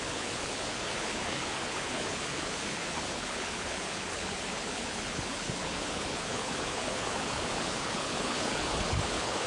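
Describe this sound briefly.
Steady rush of a fast-flowing waterfall and river below, with a few faint low thumps.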